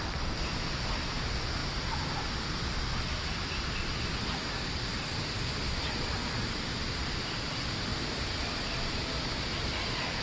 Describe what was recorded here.
Early morning, sound of water streams, Dogs barking, Insect sounds